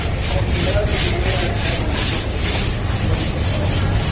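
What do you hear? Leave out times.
Long-handled paint roller pushed back and forth over the terrace floor, spreading wet floor paint in repeated strokes.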